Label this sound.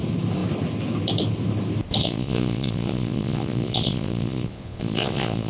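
computer mouse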